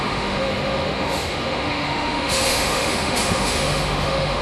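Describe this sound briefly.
Steady factory noise of a running HDPE pipe extrusion line.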